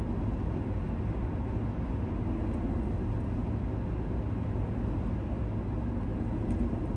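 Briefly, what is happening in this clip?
Steady road noise inside a car cruising at motorway speed: an even, low rumble of tyres and engine, with no changes.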